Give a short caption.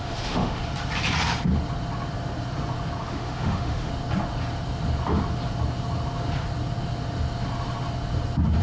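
Kittens playing around a carpeted cat tree: scattered low thumps and bumps from them running and jumping.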